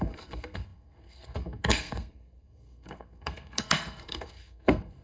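StopBox handgun box being worked by hand: a series of sharp clicks and knocks as its mechanical push-button lock is pressed and the spring-loaded lid pops open and is pushed shut to latch, with one loud knock near the end.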